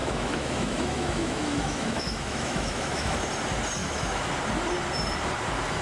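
KiHa 85 series diesel railcars rolling slowly past on the station track, with a steady running rumble and a faint high wheel squeal from about one and a half seconds in until near the end.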